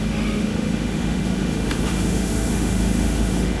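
Pickup truck engine running steadily at low revs, with a faint click about halfway through.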